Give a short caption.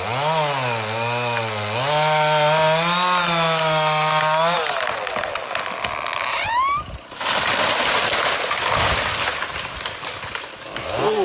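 Chainsaw running at high revs.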